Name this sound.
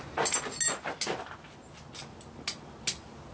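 tongs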